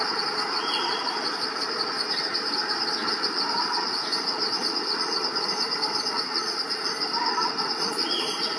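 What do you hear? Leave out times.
Steady, finely pulsing high-pitched drone of a forest insect chorus.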